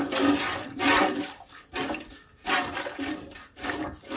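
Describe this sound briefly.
Hand-milking a Brown Swiss cow.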